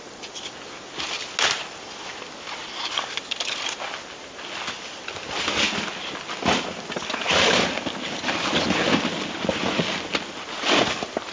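Rustling and crinkling as camping gear is handled, with some footsteps on dry ground. A single sharp click about one and a half seconds in is the loudest sound.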